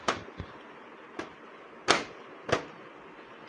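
Plastic side cover of a Canon LBP 2900 laser printer being pressed and snapped onto the printer body: a series of sharp plastic clicks and knocks, the loudest a little over one and a half seconds in.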